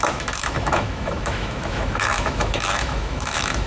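Hand ratchet wrench backing out a factory body bolt, its pawl clicking in several short runs as the handle swings back and forth.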